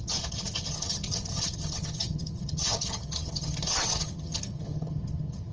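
A silver foil trading-card pack wrapper crinkling and tearing as it is opened by hand, in a run of crackles with the sharpest a little over three and a half seconds in; it dies away about a second before the end.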